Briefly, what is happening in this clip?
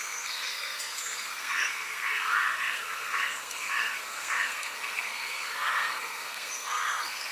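Birds chirping and calling: many short chirps and quick gliding whistles that come and go over a faint steady hiss.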